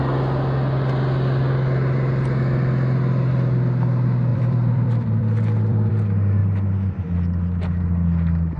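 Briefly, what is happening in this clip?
Diesel engine of a heavily loaded log truck running steadily under load.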